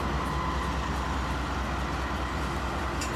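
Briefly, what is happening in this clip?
CSX freight train rolling past: the diesel locomotives' low rumble eases off as they pull away, while the freight cars' wheels click over the rail joints now and then.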